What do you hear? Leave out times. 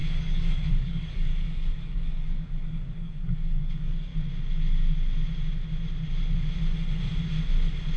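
Low, steady rumble of wind buffeting a GoPro mounted on the outside of a moving Dacia Sandero, with the car's road and engine noise underneath. A faint steady high whine runs along with it.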